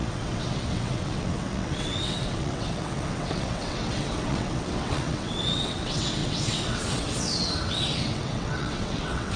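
Birds chirping outdoors: a few short calls that glide up or down, clustered in the middle, over a steady high hiss. About nine seconds in there is a single louder, sharp sound.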